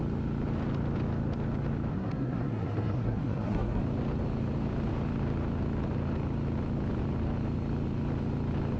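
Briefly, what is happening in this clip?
Harley-Davidson Ultra Classic's V-twin engine and loud exhaust under way on the road, with wind noise.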